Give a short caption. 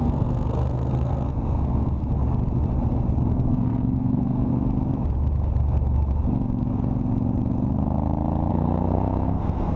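Cruiser motorcycle's engine running under way at road speed, heard from the saddle.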